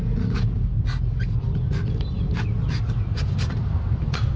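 A steel cleaver chopping into the husk of a golden coconut in quick repeated strokes, about two to three cuts a second, over a steady low rumble.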